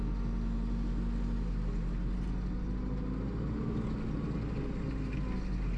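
Backhoe loader's diesel engine running steadily, heard from inside the cab while the operator works the digging arm.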